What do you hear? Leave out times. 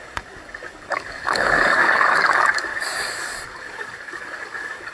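Scuba diver breathing through a regulator underwater.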